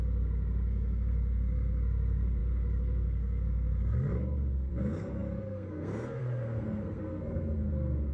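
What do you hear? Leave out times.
Hemi V8 in a Jeep starting up.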